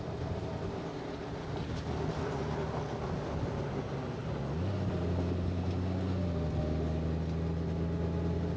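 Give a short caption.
Honda Gold Wing's flat-six engine running steadily under way, with wind and road noise.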